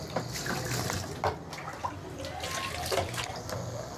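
Tap water running and splashing as diced raw potatoes are rinsed in a bowl in a stainless steel sink. A few light knocks come from the bowl being handled, with a sharp one about one and a half seconds in.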